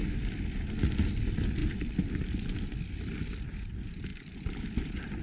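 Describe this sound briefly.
Kona Process 153 full-suspension mountain bike descending a dirt singletrack: tyres running over dirt and roots, with a steady stream of rattles and knocks as the bike hits bumps.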